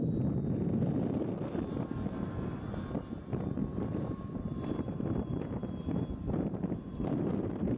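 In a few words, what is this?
RC plane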